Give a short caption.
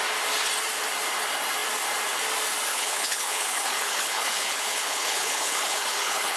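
Steady workshop background noise: a broad hiss, like a fan or extraction running.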